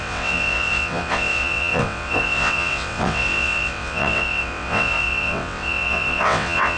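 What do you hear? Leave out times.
An insect chirping.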